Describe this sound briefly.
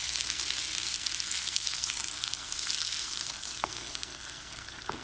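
Onion, garlic and ginger sizzling steadily in hot coconut oil in a skillet, with a few sharp knocks of a knife on a wooden cutting board.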